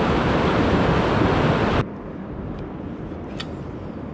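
Water rushing and churning through a concrete-walled channel: a loud, steady rush that cuts off abruptly about two seconds in, leaving a much quieter steady hiss with a few faint ticks.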